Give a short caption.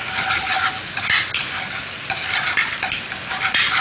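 A utensil stirring in a sauté pan, with scattered light taps and clinks of metal on the pan, as butter is melted into a wine sauce.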